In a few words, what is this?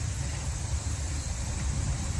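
background noise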